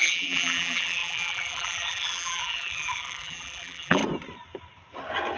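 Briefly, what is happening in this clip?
Corded circular saw running and cutting through a plywood sheet.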